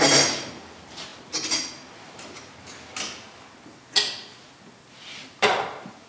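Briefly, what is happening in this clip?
Porcelain teacups and saucers clinking as tea things are handled: a string of irregular light clinks and taps.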